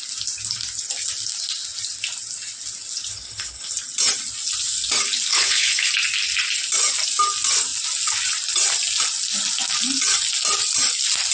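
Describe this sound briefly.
Chopped onions sizzling in hot oil in a kadhai, with a steel spatula scraping and clicking against the pan as they are stirred.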